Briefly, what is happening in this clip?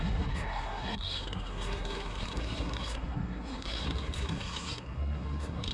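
Spinning fishing reel handled and cranked close to the microphone, a mechanical clicking and whirring that comes in short stretches, over a steady low rumble.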